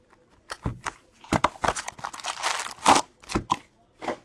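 Hockey card packaging being torn open and crinkled: an irregular run of sharp crackles and rustles as a box or pack of cards is unwrapped.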